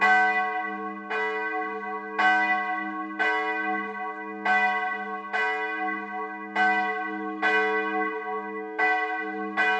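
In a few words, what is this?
church bell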